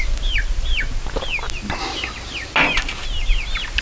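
Songbirds chirping in short notes that slide downward in pitch, a few each second. A single short, sharp sound stands out just before three seconds in.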